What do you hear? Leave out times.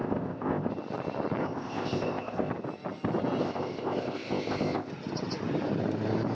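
Steady rush of wind on the microphone and road noise from riding a bicycle along a city street, with motor traffic passing.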